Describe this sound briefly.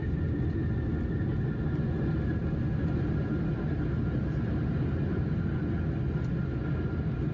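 Cabin noise inside a Boeing 777-300ER rolling along the ground just after landing.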